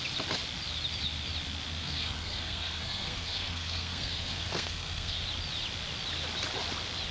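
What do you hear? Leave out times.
Young chickens peeping.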